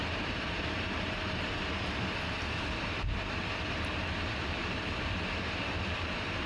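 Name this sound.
room tone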